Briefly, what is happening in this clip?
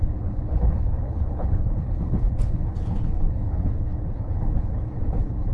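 Running sound of a KiHa 48 500-series diesel railcar at speed: a steady diesel engine drone over the low rumble of wheels on rail, with frequent light clicks and knocks from the running gear.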